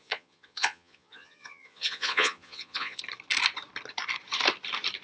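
Stiff plastic packaging of a boxed swimbait crackling and clicking irregularly as it is handled, busiest in the second half. A cat meows once, faintly, about one and a half seconds in.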